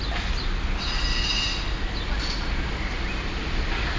refrath, vürfelser kaule, bahnschranke
signalhorn für streckenarbeiter mittags, schliessen der bahnschranken, einfahrt der bagn, öfnnen der bahnschranken, verkehr
soundmap nrw - social ambiences - sound in public spaces - in & outdoor nearfield recordings